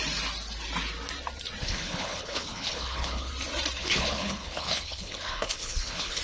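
Asian elephant browsing on dry bushes: leaves rustle and twigs snap in scattered sharp cracks as it pulls branches with its trunk.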